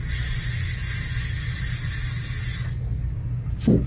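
A handheld butane torch hissing steadily, cutting off abruptly about three seconds in, followed by a single sharp click near the end.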